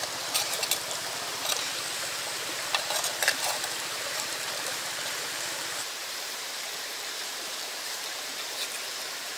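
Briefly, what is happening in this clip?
Steady rushing of a stream.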